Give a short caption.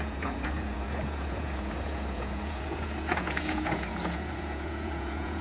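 Excavator's diesel engine running steadily while the bucket works a bamboo root clump.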